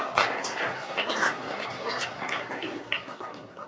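Audience noise in a hall: a dense jumble of short sounds that gradually dies away over a few seconds.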